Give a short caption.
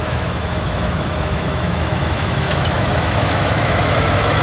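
Mahindra Thar SUV driving slowly over a dirt track, its engine running at low speed with tyre noise, growing gradually louder as it comes closer.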